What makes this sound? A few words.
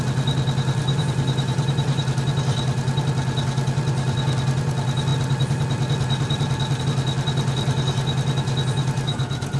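embroidery machine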